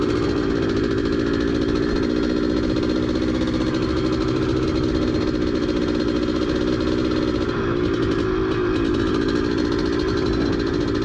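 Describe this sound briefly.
Dirt bike engine running as the bike is ridden, its note fairly steady.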